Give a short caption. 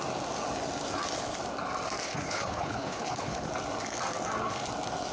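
Cooking fat sizzling steadily under a besan roti frying on a hot tawa.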